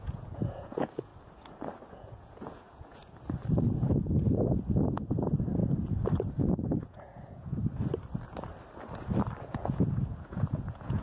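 Footsteps crunching through dry sagebrush and brush, with twigs snapping and branches scraping past. Sparse at first, then louder and busier from about three and a half seconds in.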